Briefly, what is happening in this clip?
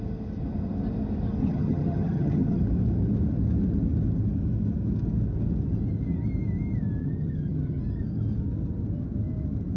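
Airliner engine and cabin noise.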